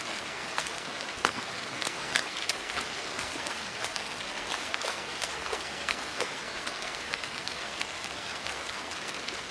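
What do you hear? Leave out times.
Steady rain falling on wet, water-covered paving, an even hiss.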